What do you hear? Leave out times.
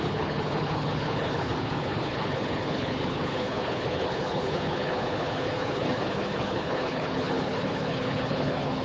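Loud, steady din of ship's engine-room machinery running, with several steady humming tones under a dense rush of noise.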